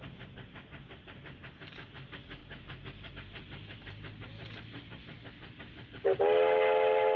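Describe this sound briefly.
A Victorian Railways steam locomotive approaching, its exhaust a fast, even chuffing.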